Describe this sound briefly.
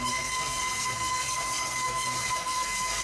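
Mini boba pearl machine running: its motor and rollers give a steady whine over a hiss.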